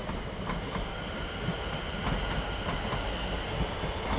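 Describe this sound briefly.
London Overground Class 710 electric multiple unit running through the station, its wheels clicking over rail joints.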